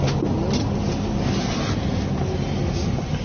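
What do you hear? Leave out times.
Steady low hum of a tour coach's engine and road noise heard inside the cab while driving.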